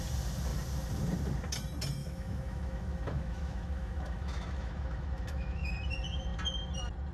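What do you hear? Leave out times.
Diesel locomotive rolling slowly along yard track, heard at its coupler: a steady low rumble of engine and wheels with sharp clicks over the rail joints.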